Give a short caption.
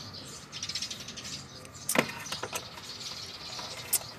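Scattered sharp clicks and metal clinks of hand tools and parts being handled on a scooter.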